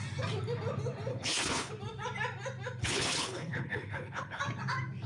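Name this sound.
dog sneeze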